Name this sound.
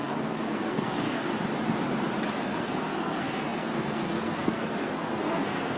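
rowing machine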